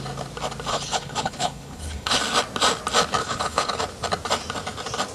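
Steel palette knife scraping and dragging oil paint thin across a canvas panel, a run of faint scratchy strokes.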